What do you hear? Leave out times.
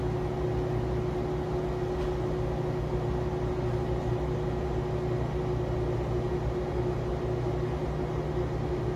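Steady low mechanical hum, with a faint constant higher tone riding on it.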